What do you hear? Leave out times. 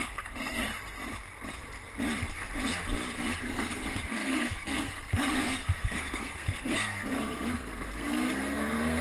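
Enduro dirt bike engine heard from the rider's helmet camera, revving up and down through the throttle and gears.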